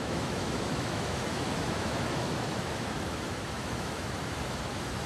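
Ocean surf: a steady rushing wash of breaking waves that swells a little and then eases.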